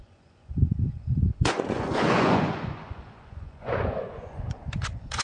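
A single shot from a WWII Japanese Arisaka bolt-action rifle about one and a half seconds in, followed by a long rolling echo that swells again about two seconds later.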